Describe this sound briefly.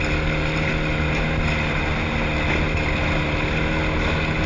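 Small outboard motor on an inflatable boat running steadily at low speed, a constant low hum over water and wind noise, with a few light knocks against the hull.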